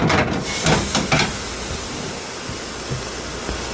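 New York strip steak sizzling on a preheated steak pan in an air fryer oven at 500°, a steady hiss that shows the pan is hot enough to sear. A few sharp metallic clicks of tongs and the pan come in the first second and a half.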